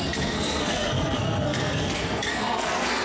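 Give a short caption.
Basketball game noise in a large gymnasium: players running on the hardwood court, with a few sharp knocks over the steady hubbub of the hall.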